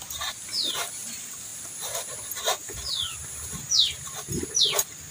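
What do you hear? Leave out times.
Milk squirting from a cow's teats into a steel bucket during hand milking.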